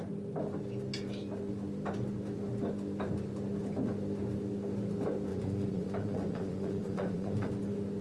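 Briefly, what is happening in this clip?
LG F10A8HDS5 front-loading washing machine tumbling a wet load of jeans during the wash: the direct-drive motor turning the drum hums steadily, with frequent light clicks and knocks from the tumbling load.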